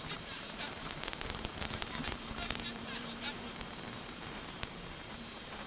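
Peugeot 106 XSI rally car at speed, heard from inside the cabin. A high-pitched whine holds steady, then dips and sweeps back up twice in the last two seconds, over scattered sharp clicks and knocks and a faint low hum.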